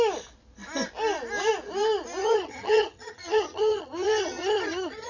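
Young children laughing: a rapid, even run of high-pitched giggles, about three or four a second, that stops near the end.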